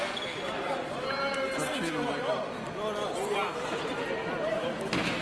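Several people talking and calling out at once, voices overlapping, with a short knock just after the start and another near the end.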